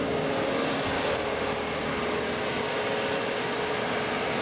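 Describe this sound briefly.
Kubota V3300T four-cylinder diesel engine of a Jacobsen HR9016 mower running steadily, with a steady whine over the engine note.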